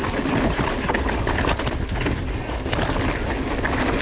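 A mountain bike descending a rough, rocky trail at speed: tyres grinding over loose ground and the bike rattling over bumps, with wind buffeting the microphone.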